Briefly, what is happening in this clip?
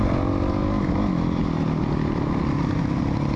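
2019 Suzuki RMZ450's single-cylinder four-stroke engine with a Yoshimura RS-12 full exhaust, heard from on the bike while riding. The revs rise and fall again and again as the throttle is opened and closed.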